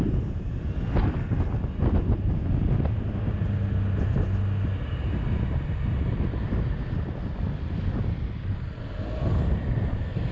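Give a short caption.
4x4 SUV engine running under load while driving through soft desert sand, with a steady rumble.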